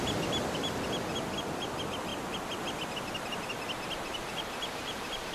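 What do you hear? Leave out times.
Wind gusting through a field of young wheat: a rushing noise that swells and eases.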